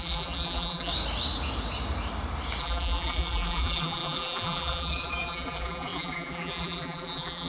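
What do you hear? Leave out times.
Small songbirds singing continuously in rapid chirps and fast trills.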